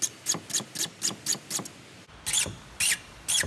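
An empty BIC lighter's flint wheel struck again and again to throw sparks into pine needles tucked beside it: a quick run of short rasping scratches, about four a second, then after a short pause four louder, slower strikes.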